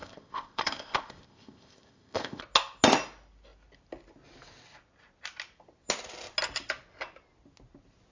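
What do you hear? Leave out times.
Metallic clinks and knocks of an open-end wrench against the two locked nuts on a chainsaw bar stud as they are worked loose, irregular and spread out.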